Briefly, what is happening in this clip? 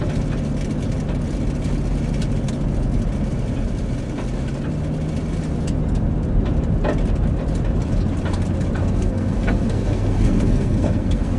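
Vehicle driving, heard from inside the cabin: a steady low rumble of engine and road noise.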